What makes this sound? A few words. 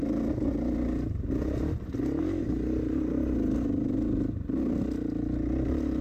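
dirt bike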